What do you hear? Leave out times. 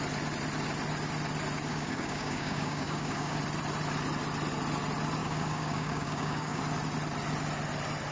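Petrol-engine-driven pine-cone processing machine running steadily under load, crushing and sieving cones fed continuously into its drum. It gives a constant engine hum with a dense steady noise and a high hiss above it.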